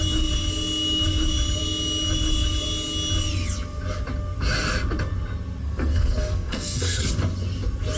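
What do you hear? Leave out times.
CNC machining centre during a tool change.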